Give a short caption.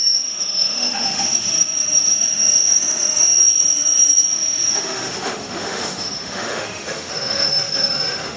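Freight train's container flat wagons rolling past with a rumble.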